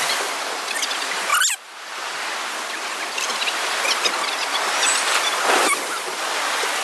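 Rough sea surf washing against a concrete dock, a steady rushing noise that briefly drops out about two seconds in.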